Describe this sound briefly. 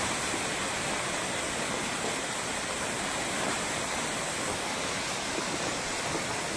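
A flood-swollen, muddy stream rushing and churning through its channel in a steady, loud rush of turbulent water.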